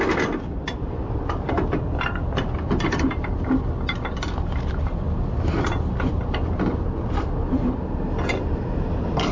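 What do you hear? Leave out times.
Nylon cargo strap being dragged over a flatbed trailer's aluminium rub rail and worked into the under-deck strap winches.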